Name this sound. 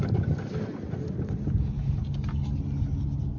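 brake shoe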